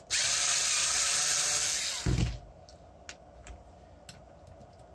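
Small cordless electric screwdriver running for about two seconds with a steady whine, driving a screw out of a motor controller's metal case. A short knock comes as it stops, followed by a few light clicks.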